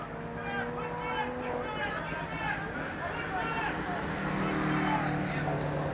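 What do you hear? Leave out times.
Race car engines in a pit lane. Several cars pass, their engine notes overlapping and rising and falling as they accelerate and slow.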